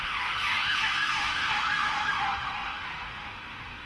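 Emergency-vehicle siren going by, its pitch sweeping quickly up and down over and over, growing fainter toward the end.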